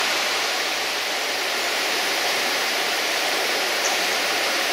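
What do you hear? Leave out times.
Steady, even rushing outdoor background noise with no distinct events and no train.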